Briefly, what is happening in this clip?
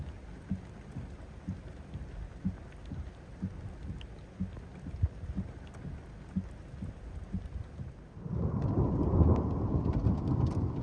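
Thunderstorm.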